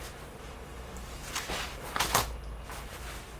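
Breathing of a person doing crunches: a few short, hissy breaths close together about one and a half seconds in, over a faint low hum.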